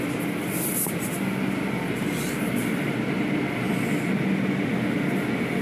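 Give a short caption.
Steady mechanical hum and hiss of automatic car wash tunnel machinery.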